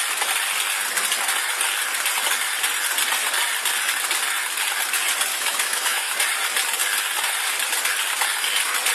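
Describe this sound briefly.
Motor-driven drum switches of a thorana lighting controller running: rows of metal contact fingers click and scrape over the turning drums in a steady, dense metallic clatter.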